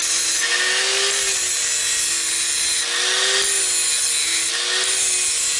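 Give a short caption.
Small angle grinder running steadily while its thin abrasive wheel grinds the welded-up tip of a Harley Panhead rocker arm, with a harsh grinding hiss over the motor. The motor's pitch swings up and back again and again as the wheel is worked against the metal, reshaping the tip for high-lift rocker geometry.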